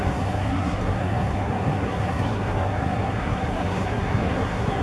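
Steady boat engine drone with a thin, constant whine, mixed with wind on the microphone and rushing water.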